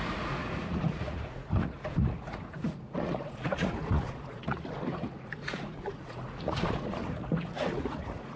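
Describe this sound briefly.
Paddle strokes in calm water: the blade dipping and pulling, with splashes and a run of drips off the paddle.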